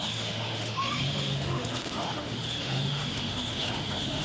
East, Island - Lake Jokulsárlon with seagulls and tourists